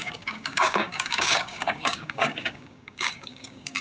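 Hard plastic clicks, knocks and a brief scrape from a robot vacuum's drive-wheel module being handled and fitted into its plastic chassis; the clicks cluster in the first three seconds, then it goes quieter.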